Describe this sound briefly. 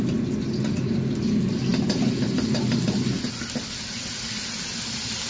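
A metal ladle stirring and scraping in a wok as minced beef and scallions sizzle and fry, with many short clinks of ladle on wok.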